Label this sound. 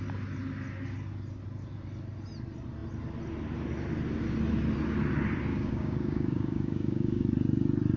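engine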